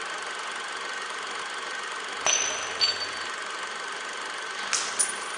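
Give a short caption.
Brass pistol shell casings clinking on a hard floor.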